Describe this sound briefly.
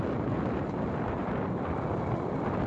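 Steady, loud wind rush buffeting the microphone of a camera moving at road speed, with the running of a moving vehicle underneath.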